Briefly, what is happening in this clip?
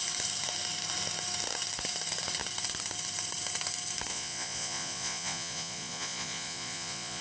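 Flux-cored arc welding.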